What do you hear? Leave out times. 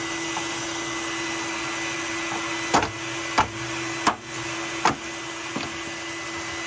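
Shop vac starting up and running steadily.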